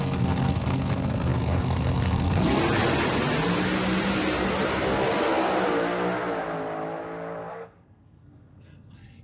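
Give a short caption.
Pro Mod drag-racing car engines revving hard at the starting line in turns.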